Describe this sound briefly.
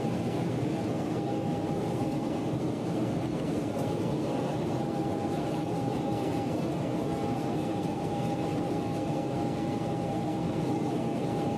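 Cabin noise inside a Boeing 777-300ER climbing out after takeoff: a steady, loud drone of its GE90 engines and airflow, with a steady high whine running through it.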